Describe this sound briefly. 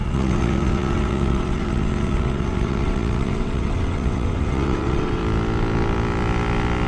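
Modified Honda Titan 2000 motorcycle's 240 cc single-cylinder engine accelerating in gear.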